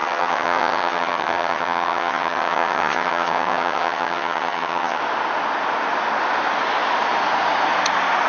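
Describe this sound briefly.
Steady city road traffic.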